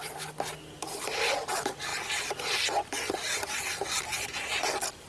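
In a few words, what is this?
spoon and mug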